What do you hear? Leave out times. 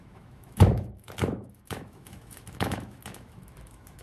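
Rubber balloon slowly deflating inside a paper mache shell: irregular crackles, pops and creaks as it shrinks.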